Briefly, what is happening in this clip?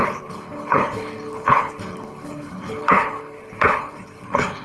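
Kitchen knife chopping peeled tomatoes on a wooden cutting board.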